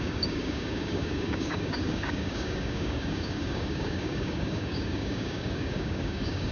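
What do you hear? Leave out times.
Freight train of tank cars rolling past.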